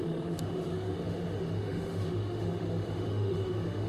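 Oil-fired industrial container washing machine running: a steady low machine hum under even noise, with one short tick under half a second in.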